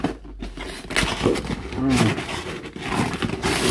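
Cardboard box being handled and its flaps opened: two sharp taps a little past a second in, then a scraping, rustling rub of cardboard near the end.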